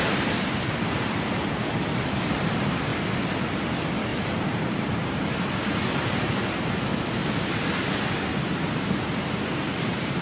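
Steady, loud rushing noise of ocean surf, with no distinct crashes or other sounds in it.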